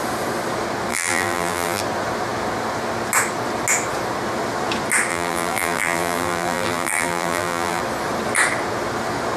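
Sharp, short clicks at irregular intervals, about eight in all, from handling a distributor cap while dielectric grease is dabbed onto its terminals.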